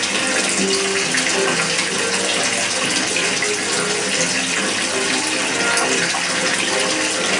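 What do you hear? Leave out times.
Water running from a tap into a partly filled bathtub, a steady, unbroken rush.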